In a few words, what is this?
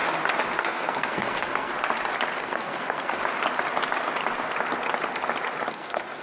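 applause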